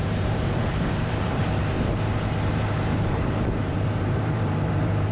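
Outboard motor running at speed with a steady low hum, over the rush of the boat's wake and spray.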